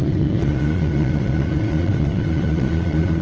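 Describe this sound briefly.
Steady jet engine and airflow noise inside the cabin of a Boeing 737 climbing after takeoff, a constant rush with a steady droning hum underneath.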